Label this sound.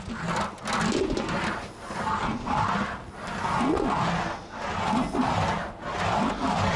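English wheel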